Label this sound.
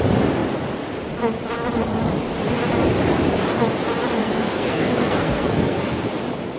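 surf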